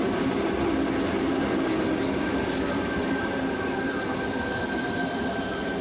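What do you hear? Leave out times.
Tangara double-deck electric suburban train passing below and drawing away, a steady hum with running noise from the wheels on the rails that slowly fades. A few brief faint high clicks or squeals from the wheels come through as it goes.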